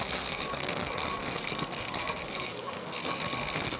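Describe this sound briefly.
Steady road and engine noise of a moving car, as heard from inside the cabin, with small rattles. A faint short high tone comes and goes several times.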